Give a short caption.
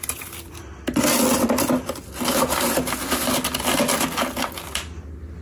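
Thick humidifier-grown freezer frost being scraped and chipped off a freezer's plastic wall with a metal scraper and a knife.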